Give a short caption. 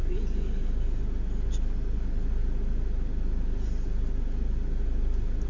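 Steady low rumble of a car's engine and road noise heard inside the cabin as the car idles and creeps forward in a slow queue.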